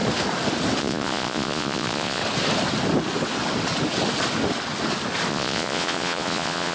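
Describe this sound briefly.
Wind buffeting the microphone on a sailboat under way, over the steady rush of water along the hull and wake. The gusts are heaviest in the first two-thirds.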